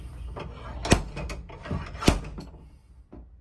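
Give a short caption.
Heavy slide-hammer dent puller on pins welded to a car door panel.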